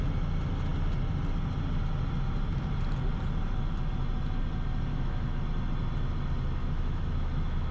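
Box truck engine and road noise heard inside the cab while driving: a steady low drone.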